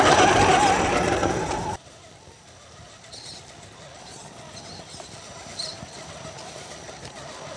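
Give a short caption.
Radio-controlled 4x4 crawler truck's dual brushed electric motors whining under throttle, the pitch wavering, with the noise of the tyres on ice.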